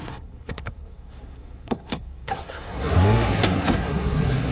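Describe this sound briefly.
Kia Stinger GT's twin-turbo V6 revving.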